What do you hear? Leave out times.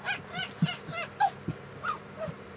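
A young girl's short, high-pitched squeaky vocal noises.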